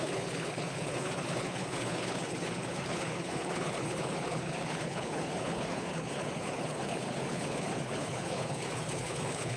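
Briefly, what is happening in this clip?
Automatic car wash running, heard from inside the car: water spraying over the windscreen and spinning cloth brushes against the body over a steady low machinery drone.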